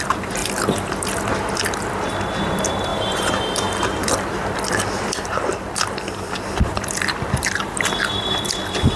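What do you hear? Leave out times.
Close-miked eating: chewing and lip smacks, with fingers mixing rice on a metal plate, a run of short wet clicks throughout over a faint steady low hum.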